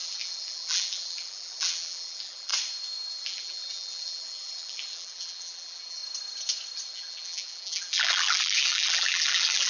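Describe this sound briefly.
Insects buzzing in two steady high tones.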